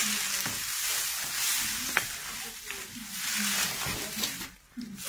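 Dry straw rustling and crackling as a bundle is handled and straightened by hand into a thatching sheaf, with one sharp crackle about two seconds in; the rustling stops near the end.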